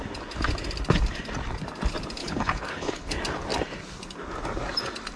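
Mountain bike on a rough, rocky trail: a quick, irregular run of clicks and knocks from the bike's parts, over a low rumble.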